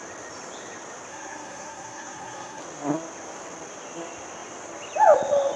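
A hoolock gibbon gives two loud calls in quick succession near the end, each rising then falling in pitch, after a fainter call about three seconds in. Under it runs a steady high-pitched drone of insects.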